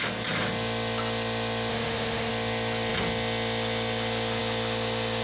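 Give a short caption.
Steady machine hum from the jack's pump running while the race car is lifted on its new jacks.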